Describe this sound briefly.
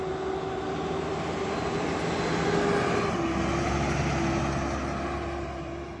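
Fire engine driving past: a steady whine and the diesel engine's rumble grow louder.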